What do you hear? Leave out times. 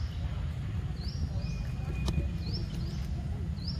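Outdoor ambience.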